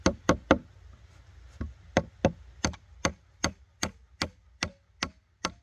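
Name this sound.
strikes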